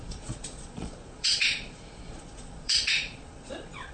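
Two loud double bursts of hissing noise, about a second and a half apart, then a young German Shepherd puppy gives a short rising yip near the end.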